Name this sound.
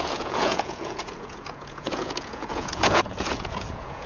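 car bumper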